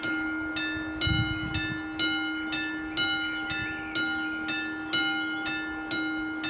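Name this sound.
crossing bell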